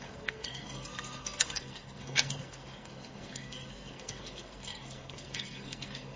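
Small parts of a model school bus clicking and ticking as they are handled and fitted, with steel tweezers on the tiny stop-sign piece; two sharper clicks about one and a half and two and a half seconds in.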